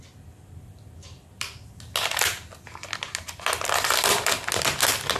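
Wrapping crinkling as it is handled. It starts with a few faint clicks, then grows into denser, louder crackling from about a third of the way in.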